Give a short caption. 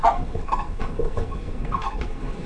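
Dry-erase marker squeaking on a whiteboard while a word is written: a string of short, high squeaks, one per stroke.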